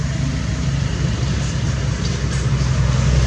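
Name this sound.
vehicle engine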